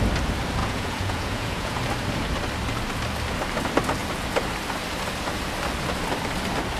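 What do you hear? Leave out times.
Steady rain falling, an even hiss, with a few louder single drops ticking now and then.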